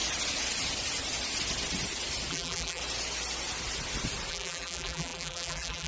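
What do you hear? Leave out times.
Heavy rain pouring down steadily over a flooded street.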